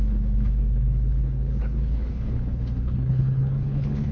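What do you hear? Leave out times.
Car engine running with road rumble, heard from inside the cabin while driving.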